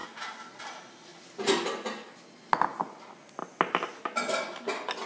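A spoon scraping and clinking against a mixing bowl and a glass jar as slime is scooped across: a scrape about one and a half seconds in, then several sharp clinks between about three and four seconds, and more scraping near the end.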